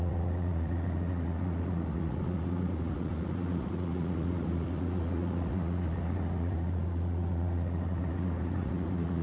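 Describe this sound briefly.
Diesel engine of a compact earthmoving machine running steadily, with a constant low hum.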